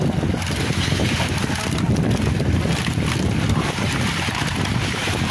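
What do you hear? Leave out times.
Wind buffeting the microphone.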